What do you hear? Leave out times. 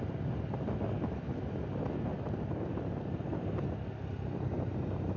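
Motorcycle engine running steadily at cruising speed, heard from the moving bike, with wind rushing over the microphone.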